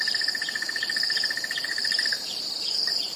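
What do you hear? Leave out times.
Crickets chirping in a steady pulsing rhythm.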